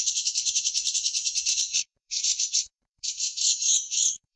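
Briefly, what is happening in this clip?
Insect trilling loudly, a fast, even, high-pitched pulsed buzz that keeps going and breaks off briefly a few times.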